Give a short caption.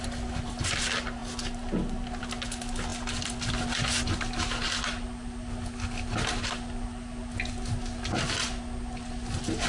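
Chef's knife slicing through pressure-cooked pork belly.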